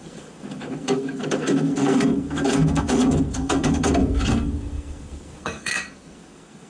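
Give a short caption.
Tool and metal clicking and rattling inside a gas furnace's burner compartment during a swap of its rusty burners for stainless steel ones. It comes in two busy stretches of rapid clicks, with a single sharp clink between them.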